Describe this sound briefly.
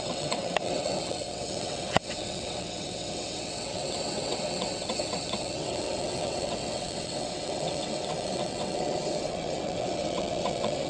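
Gas torch flame burning steadily, heating a new oil-pump drive sprocket on the crankshaft so it expands and shrink-fits into place.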